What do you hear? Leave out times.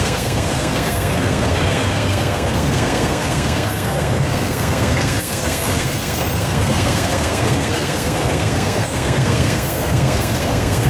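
Cars of a Norfolk Southern freight train rolling past close by: a loud, steady rumble of steel wheels on rail, broken by irregular sharp clacks as the wheels cross rail joints.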